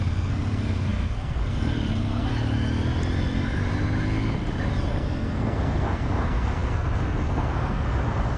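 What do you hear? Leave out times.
Steady, loud wind rumble on the microphone of a motorbike moving at speed, over scooter engine and road-traffic noise.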